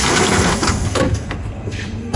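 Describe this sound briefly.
Dürkopp Adler heavy-duty sewing head on an automatic CNC belt-sewing machine.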